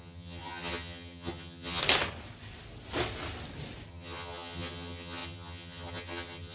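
Bubble wrap and plastic packaging rustling and crackling as a wrapped parcel is handled and lifted out of a cardboard box, with a loud crackle a little over one and a half seconds in.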